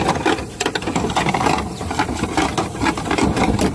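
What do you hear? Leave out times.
Fast, continuous mechanical clattering from dryer vent cleaning, typical of a rotary rod and brush spinning in the vent duct, with a steady hum underneath.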